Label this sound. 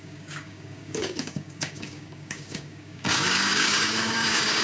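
blender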